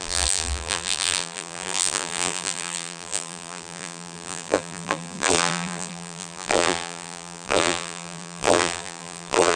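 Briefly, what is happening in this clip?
Axe chopping wood.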